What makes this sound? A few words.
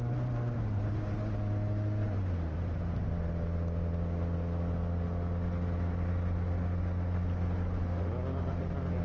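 motorcycle engine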